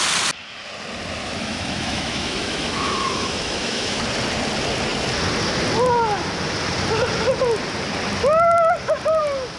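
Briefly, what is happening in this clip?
Waterfall rushing close by.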